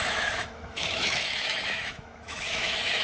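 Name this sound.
wood lathe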